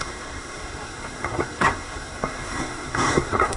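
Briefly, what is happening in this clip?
A plastic paper trimmer being worked to cut card.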